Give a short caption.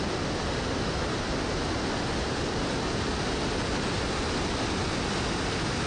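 The Rhine Falls, a large waterfall.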